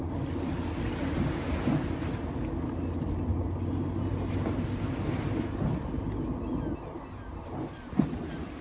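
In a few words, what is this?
waves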